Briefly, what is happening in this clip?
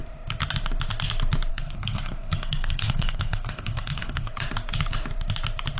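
Typing on a custom Mysterium mechanical keyboard with lubed 67g Tangerine linear switches, switch films and GMK Dots keycaps.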